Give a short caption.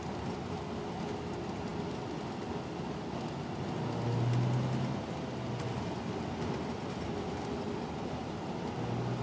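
Steady engine and road noise inside a 2012 Gillig Low Floor transit bus under way, the low engine note swelling a few times as the bus pulls and eases off.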